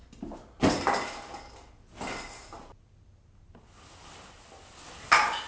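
A sudden thump about a second in, likely a kick at a body lying under a blanket, then scuffing and fabric rustling. Near the end there is a sharp, loud burst of rustling as a blanket or sleeping bag is thrown back.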